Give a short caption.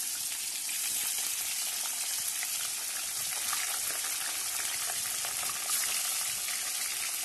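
Amudi fish frying in hot oil in a karai, a steady loud sizzle. It is loudest as the fish first go into the oil, eases.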